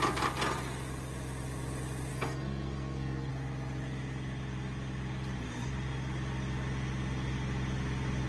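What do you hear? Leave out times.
Diesel engine of the Miller EnPak, a Kubota diesel, running steadily while it drives the hydraulic outriggers. Its note changes abruptly several times as the hydraulic load comes on and off.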